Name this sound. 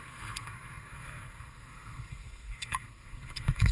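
snowboard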